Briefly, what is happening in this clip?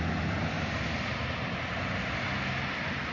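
Road traffic at a signalled intersection.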